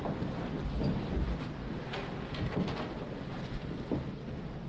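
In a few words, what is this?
room noise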